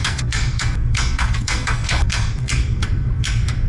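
Hand ratchet clicking in quick, uneven runs of about four clicks a second as bolts on a 4G63 oil pan baffle plate are run down and torqued to spec.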